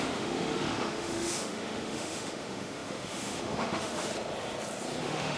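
Strong wind rushing through garden plants and over the microphone, a steady noisy rush that swells and eases.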